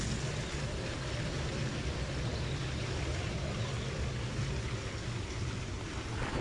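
Strong storm wind blowing across a sailboat's deck and over the microphone: a loud, steady low rumble with a hiss of wind-driven rain and spray above it.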